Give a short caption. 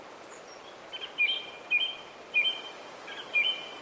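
Forest songbirds calling and singing in short, scattered chirping phrases over a steady faint background hiss.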